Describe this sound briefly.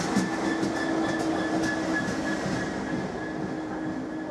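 A diesel freight locomotive approaches and passes through the station.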